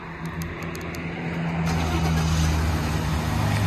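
Ford F-150 pickup's engine running just after a remote start: a steady low hum whose pitch shifts slightly about two seconds in. A few faint high clicks come in the first second.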